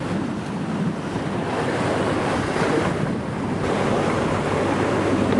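Sea water washing along a boat's hull, with wind noise on the microphone.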